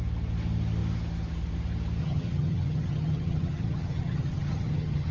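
A sailing yacht's engine runs steadily while the boat motors along, giving a constant low hum with a fine even pulse.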